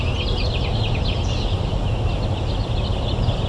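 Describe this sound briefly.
Many small birds chattering together in a dense, continuous mass of short high chirps, over a steady low background rumble.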